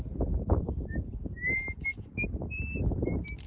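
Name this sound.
whistling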